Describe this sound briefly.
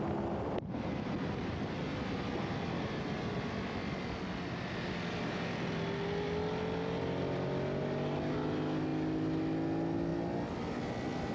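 Ducati Hypermotard 939's L-twin engine running hard on track.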